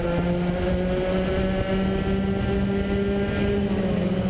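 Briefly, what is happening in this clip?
Rotax two-stroke racing kart engine at full race pace.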